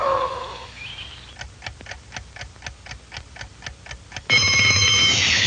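Wind-up alarm clock ticking quickly, about five ticks a second, then its bell ringing loudly for about a second before cutting off.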